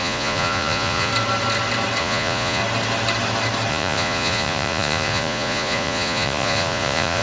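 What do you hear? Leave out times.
Shoe-repair stitching machine running at a fast, even stitch rate with a steady hum.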